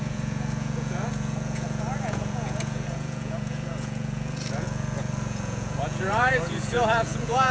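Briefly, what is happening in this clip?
Small engine of a hydraulic rescue-tool power unit running steadily, powering the spreader as it is worked into the pickup's door.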